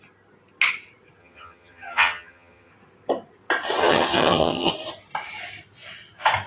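Kitchen knife cutting a root vegetable on a wooden cutting board: a few sharp knocks, and a longer rattling clatter in the middle as the knife and cut pieces meet a steel cooking pot.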